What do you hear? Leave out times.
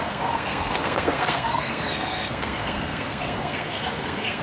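Outdoor ambience of scattered short bird chirps and calls over a steady background hiss.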